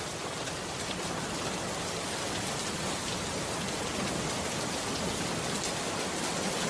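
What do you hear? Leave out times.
Steady, even hiss of noise with faint scattered ticks.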